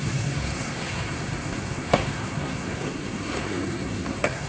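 A wooden spatula stirring paneer and capsicum in masala gravy in a wok, over a steady hiss, with a few light knocks of the spatula against the pan about halfway through and twice near the end.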